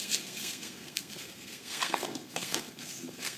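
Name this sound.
paper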